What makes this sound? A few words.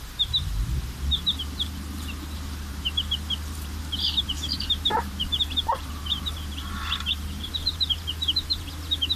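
chicks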